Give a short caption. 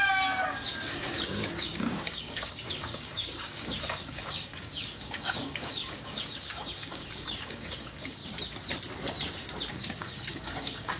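Pigs grunting and squealing as a Large White–Landrace litter of piglets suckles at the sow.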